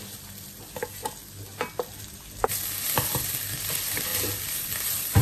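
Grated ginger and garlic scraped off a plate with a wooden spatula into hot oil in a ceramic frying pan: a few light taps and scrapes, then sizzling from about two and a half seconds in while it is stirred, with one thump near the end.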